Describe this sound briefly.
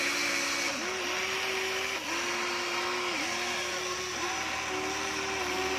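Electric motors of a Huina radio-controlled toy excavator whining as the boom, arm and bucket move, over a steady hiss. The pitch steps up and down and dips briefly each time a motion starts or stops.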